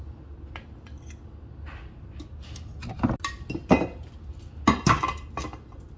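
Ceramic clinks and knocks as a plastic scoop works ground coffee out of a ceramic jar and the jar's ceramic lid is set back on, with the loudest knocks between about three and five and a half seconds in.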